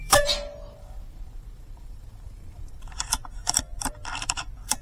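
A .22 DAR Gen III PCP air rifle fires once: a sharp crack with a short metallic ring after it. About three seconds later come several quick clicks and clacks, the last of them sharp.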